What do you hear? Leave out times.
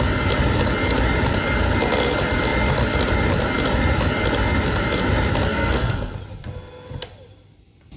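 Electric hand mixer running steadily, beating butter and sugar for cookie dough.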